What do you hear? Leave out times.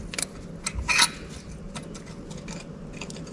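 A hand tap cutting 1/4-20 threads into the aluminum engine case's starter mounting hole, giving faint, irregular clicks and crunches as it turns. The stripped metric starter-bolt threads are being stepped up to a standard size.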